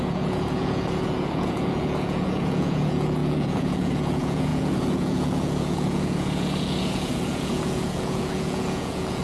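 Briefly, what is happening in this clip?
Steady motor hum.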